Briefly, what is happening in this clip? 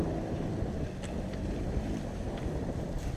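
Outboard motor running steadily at speed as the small aluminium boat drives through choppy lake water.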